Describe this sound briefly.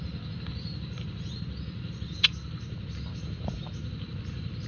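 A person chewing and biting into nam-nam fruit: wet mouth clicks.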